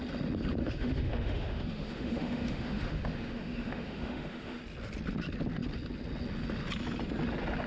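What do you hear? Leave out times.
Canyon Torque full-suspension mountain bike rolling fast down a dirt forest trail.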